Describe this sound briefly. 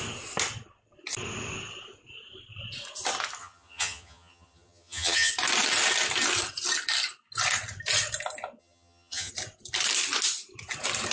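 Plastic chip packet crinkling as ridged potato chips are shaken out of it and clatter onto a ceramic plate, in several bursts.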